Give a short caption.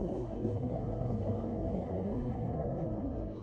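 Yamaha YZ250 two-stroke dirt bike engine being ridden off-road, its revs rising and falling with the throttle.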